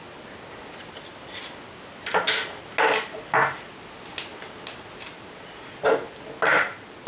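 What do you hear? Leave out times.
Metal and plastic parts of an airsoft sniper rifle's bolt and cylinder assembly being pulled apart by hand and set down on a wooden table. A few faint clicks come first.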